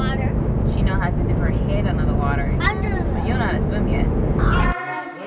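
Low rumble of a car's engine and road noise heard inside the cabin under a woman's voice. It cuts off about four and a half seconds in, giving way to voices in a quieter room.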